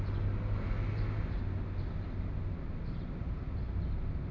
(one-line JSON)
{"title": "Nuzhong Rd., Yilan City - Traffic Sound", "date": "2014-07-27 09:42:00", "description": "In front of the convenience store, Traffic Sound, At the roadside\nSony PCM D50+ Soundman OKM II", "latitude": "24.75", "longitude": "121.76", "altitude": "10", "timezone": "Asia/Taipei"}